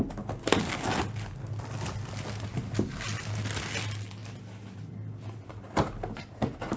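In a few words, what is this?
plastic wrap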